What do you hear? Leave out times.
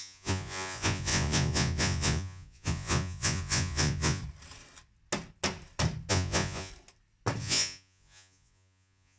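Hand work on a metal refrigerator door: scattered light clicks and taps.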